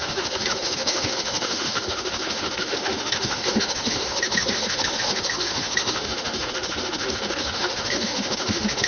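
Hand file rasping in long back-and-forth strokes across a pair of straight-razor scales held in a bench vise, filing them flat and symmetrical.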